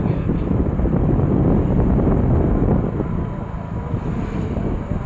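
Wind buffeting the microphone of a moving motorcycle, over the rumble of its engine and the road. The buffeting eases off about three seconds in.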